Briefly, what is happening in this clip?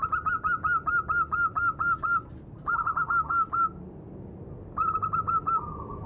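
Zebra dove (perkutut) cooing.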